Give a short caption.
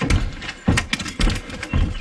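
Footsteps on a wooden plank boardwalk.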